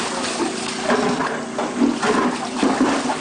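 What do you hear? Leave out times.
Shallow floodwater splashing continuously as a barefoot child runs and wades through it, his feet kicking up spray.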